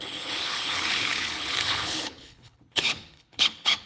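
Makita 18-volt cordless hammer drill run at light trigger for about two seconds, its keyless chuck held by hand and spinning closed to tighten a pre-drill and countersink bit; a faint high whine rides over the motor noise. The motor stops abruptly, and a few sharp clicks follow in the second half.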